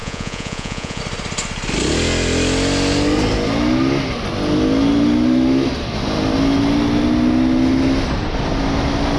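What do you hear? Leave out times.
Motorbike engine under wind noise while riding.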